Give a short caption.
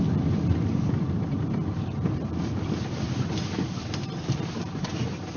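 Car driving slowly on a gravel track, heard from inside the cabin: a low rumble of engine and tyres that fades as the car slows, with a few small clicks.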